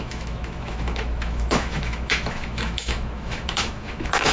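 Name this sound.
wiring work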